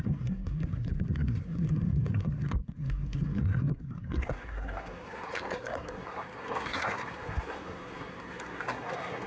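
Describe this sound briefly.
Muffled underwater sound from a snorkeler's camera: a low water rumble with scattered clicks.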